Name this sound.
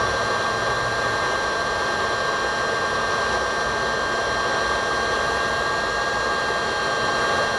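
heat gun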